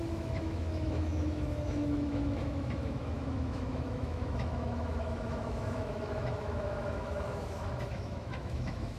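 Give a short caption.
Seibu 263F electric train heard from on board, its motor whine falling steadily in pitch as the train slows, over a constant rumble of wheels on rail.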